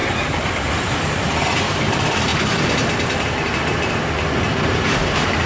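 Heavy diesel truck engines running at low revs, a steady low drone, with short bursts of hiss about two and four and a half seconds in.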